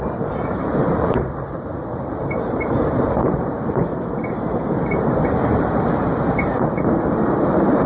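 Aerial fireworks shells bursting at a distance: about seven sharp, separate bangs at uneven gaps, over a steady background rush. The loudest come about one and a half seconds in and near the end.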